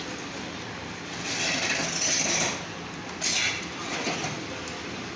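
Demolition excavator working on a concrete building, its engine running steadily, with two louder crashing bursts of breaking concrete and rubble, about one and a half seconds in and again near three and a half seconds.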